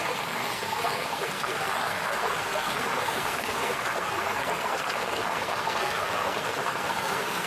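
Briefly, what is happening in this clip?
Shallow creek flowing steadily over stones and pebbles, an even, unbroken babble of water.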